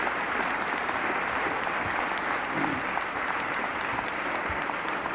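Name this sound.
crowd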